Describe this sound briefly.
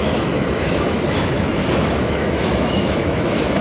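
Freight train of loaded double-deck car-carrier wagons rolling past close by, its wheels clattering on the rails.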